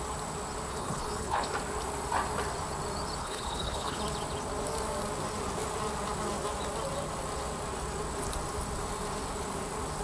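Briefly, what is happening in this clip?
Red mason bees buzzing: a steady, slightly wavering wing drone.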